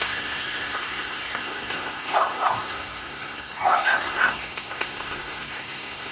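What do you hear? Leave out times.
Aerosol spray-paint cans spraying paint onto metal parts in a long, steady hiss.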